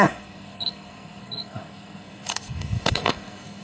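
A man speaks briefly at the start. In the quiet pause that follows, a short cluster of sharp clicks with a soft low rustle comes about two and a half to three seconds in.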